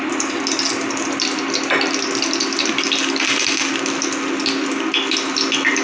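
Mustard oil just poured into a preheated nonstick frying pan, crackling and sizzling with scattered small pops over a steady hum.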